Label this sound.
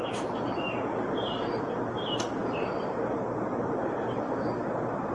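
outdoor ambience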